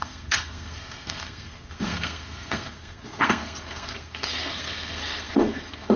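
A few sharp clicks in a quiet room, then footsteps on a hard floor near the end, about two a second.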